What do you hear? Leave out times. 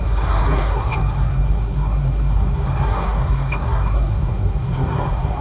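Propeller aircraft flying overhead, its engine giving a steady drone, with wind rumbling on the microphone.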